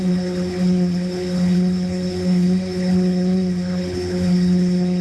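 Electric motors and propellers of a hovering multirotor drone, a steady hum with a high whine over it, heard through the drone's onboard camera. The pitch wavers slightly about halfway through.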